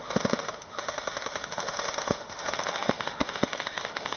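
Airsoft rifles firing in quick bursts and single shots: a rapid run of sharp clicks and cracks, with some louder separate shots.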